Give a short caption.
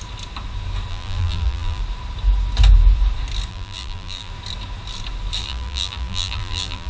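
Hand ratchet wrench clicking in short, uneven strokes.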